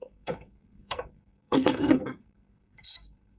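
Light clicks and knocks of parts and tools being handled on an opened PlayStation 5, then a single short, high beep about three seconds in: the console's power-on beep as it starts up after a RAM chip replacement.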